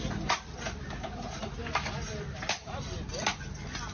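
Heavy knife blade striking a conch shell on a wooden chopping block, cracking the shell: four sharp chops, a second or so apart.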